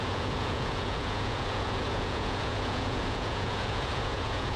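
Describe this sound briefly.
Motorcycle engine running at a steady cruise, with steady wind and road noise.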